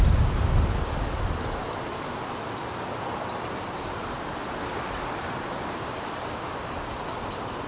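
Steady mechanical background noise, a continuous hiss with a faint high whine, which the recordist takes for some sort of metal work. A low rumble fades out about one and a half seconds in.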